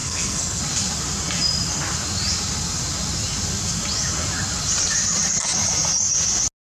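Steady high-pitched buzzing of insects, with a few short high chirps. About five seconds in it swells into louder, rapid chirring for over a second, with a sharp click in the middle, before the sound cuts out briefly.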